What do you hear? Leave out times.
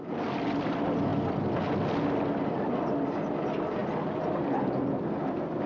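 A heavy truck's engine running steadily as the truck drives slowly through deep mud.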